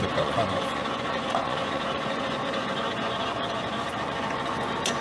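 Steady machine hum of a 1980 LeBlond Regal Servo Shift engine lathe standing powered up, with two sharp clicks, about one and a half seconds in and near the end, as a tool holder is handled on the quick-change tool post.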